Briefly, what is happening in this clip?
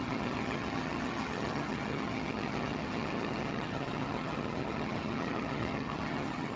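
John Deere 4430's six-cylinder diesel idling steadily just after a hard cold start on ether, running rich.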